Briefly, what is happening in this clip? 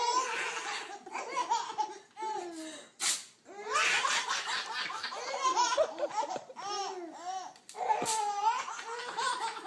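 Babies laughing in a run of short clips: repeated bursts of giggles and belly laughs.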